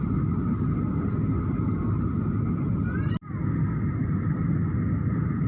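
Steady low roar of a jet airliner's cabin in flight, the engine and airflow noise heard from a window seat over the wing. The sound cuts out for an instant a little before the middle.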